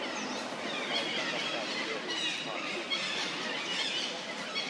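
Young macaques squealing again and again in short, high bursts as they wrestle in play.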